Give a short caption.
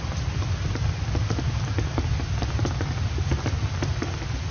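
Steady rain falling, with scattered sharp drops splashing on a wet tiled floor.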